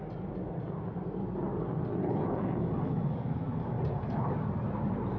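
F-16 Fighting Falcon's jet engine heard from the ground as the fighter flies high overhead: a steady rumbling jet noise that grows louder about two seconds in.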